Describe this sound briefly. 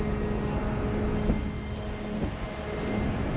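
Steady drone of a ship's engine-room machinery.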